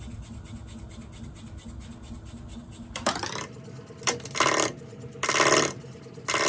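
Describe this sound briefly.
Wood lathe spinning a square walnut-and-cherry bowl blank at about 550 RPM, with a swept-back bowl gouge cutting it in repeated short strokes.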